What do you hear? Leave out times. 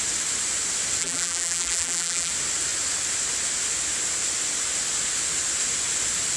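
Steady rain hissing down during a thunderstorm.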